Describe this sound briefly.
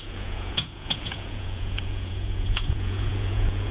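Sharp clicks and knocks as the top cover of a Garrett air start unit is unlatched and lifted open, over a steady low hum.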